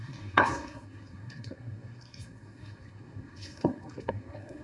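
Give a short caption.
Hands squeezing a lemon half over raw chicken pieces and rubbing the juice in: faint wet squishing and dripping.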